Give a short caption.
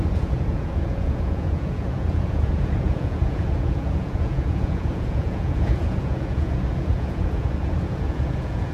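Inside an Optare Versa single-deck bus on the move: a steady rumble of engine and road noise.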